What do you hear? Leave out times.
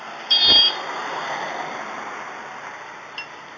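A road vehicle passes close by, its noise swelling.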